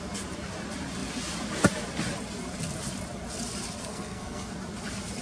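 Outdoor background noise: a steady low rumble with faint high buzzing that comes and goes, and one sharp click about one and a half seconds in.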